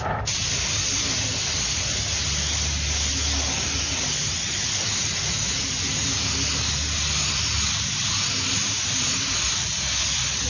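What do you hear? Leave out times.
Air spray gun hissing steadily as it sprays hyper chrome paint onto a motorcycle body panel, the spray cutting off for a moment a few times.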